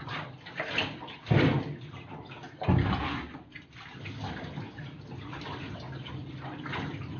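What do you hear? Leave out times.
Running water splashing unevenly during a dog's bath, in short irregular gushes that come and go.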